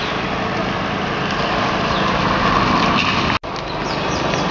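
Steady rushing of air from a woven hand fan being flapped fast over a charcoal brazier, buffeting the microphone, as the coals are fanned to roast corn cobs.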